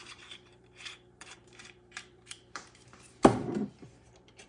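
Olive oil crackling and spitting in a very hot cast iron skillet, smoking from being preheated on high heat: scattered sharp pops. About three and a half seconds in, one loud thump with a short ring, the loudest sound.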